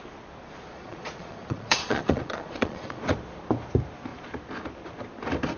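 The carpeted trim panel over the fuse box in a Mercedes W203's boot being pulled off by hand. Its plastic clips and edges click and knock in an irregular run of sharp sounds, starting about a second in.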